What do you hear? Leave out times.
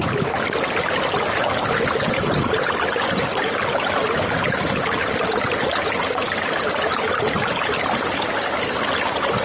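Water flowing and splashing over a waterfall in a steady, continuous rush, full of small splashes.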